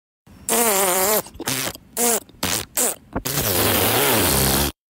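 Comic fart noises: a wavering pitched one, several short blasts, then one long rasping fart of over a second that cuts off suddenly.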